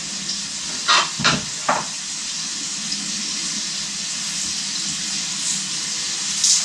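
Food sizzling gently in a frying pan. Three sharp knocks come a little after half a second in, and a few light clicks near the end.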